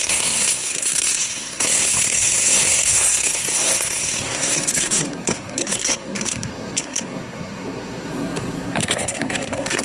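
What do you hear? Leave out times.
Handling noise of a small die-cast toy tow truck being picked up and set into a plastic carry case.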